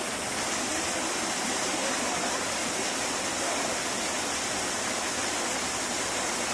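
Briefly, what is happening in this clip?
Steady rushing of running water, even and unbroken throughout.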